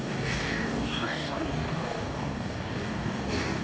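A woman crying aloud in distress, her voice breaking into short wavering sobs, with other voices close by.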